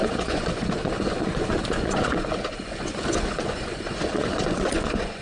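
Santa Cruz Heckler mountain bike riding down a dirt trail: a steady rumble of tyres over the ground with many sharp rattles and knocks from the bike over bumps, roots and ruts.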